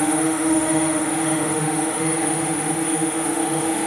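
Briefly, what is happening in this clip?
DJI S1000+ octocopter's eight rotors humming steadily as it hovers, with a thin high whine above the hum.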